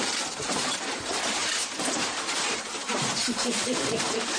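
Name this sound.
footsteps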